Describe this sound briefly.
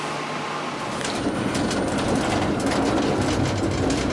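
Tram running on its rails.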